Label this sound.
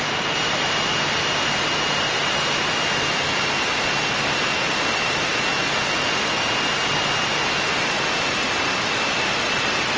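intercom hiss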